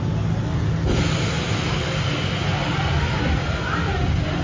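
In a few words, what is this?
crowd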